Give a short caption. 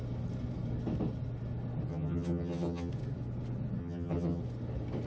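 JR Kyushu 783 series electric train running along the line. A steady low hum is overlaid with irregular knocks and clacks from the wheels on the track.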